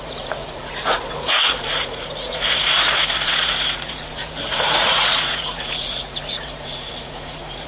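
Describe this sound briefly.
Small birds chirping and calling on and off, with a faint steady hum underneath.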